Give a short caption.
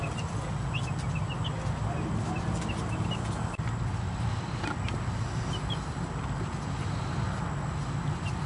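A brood of two-day-old Cornish Cross broiler chicks peeping.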